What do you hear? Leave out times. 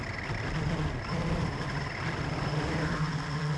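350QX quadcopter's electric motors and propellers buzzing steadily, heard from a camera mounted on the drone itself.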